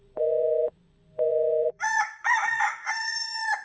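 Telephone busy signal beeping twice, a pair of steady tones sounding about once a second, then a rooster crowing cock-a-doodle-doo in three parts, louder than the beeps.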